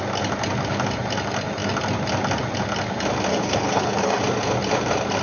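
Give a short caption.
Bench drill press running steadily, its motor humming while the bit grinds into the plate.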